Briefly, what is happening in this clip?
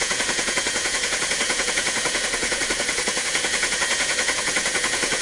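Helicopter heard from on board, its rotor and turbine engine running steadily: a fast, even rotor chop under a high, steady turbine whine.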